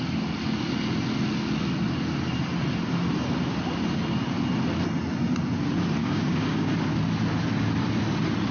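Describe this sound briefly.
Steady low engine-like hum, as of a motor vehicle running.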